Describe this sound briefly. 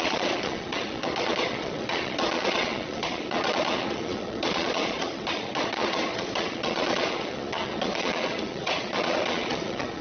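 Metal spatulas chopping on the steel cold plate of a rolled-ice-cream machine.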